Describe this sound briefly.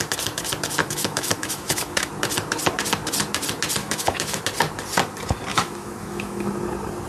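A tarot deck being shuffled by hand.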